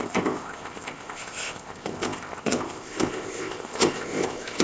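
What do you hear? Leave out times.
Thick rice kheer bubbling in a metal pot, with many small irregular pops, while a slotted ladle stirs it and scrapes and knocks against the pot.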